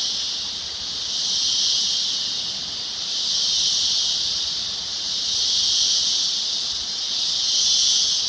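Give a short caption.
Chorus of cicadas.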